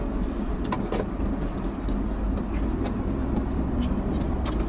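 Steady low rumble of a car cabin with the engine running, with a few faint clicks and crinkles from pizza boxes and food being handled.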